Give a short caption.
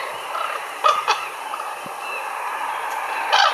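Ravens calling off-camera.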